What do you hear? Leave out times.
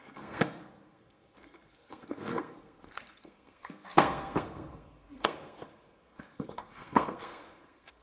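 Irregular scrapes, rubs and knocks of something being moved or clambered over.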